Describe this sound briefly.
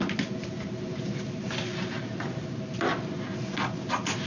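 Scissors snipping through ribbon, with the ribbon rustling as it is handled: a few short sharp snips.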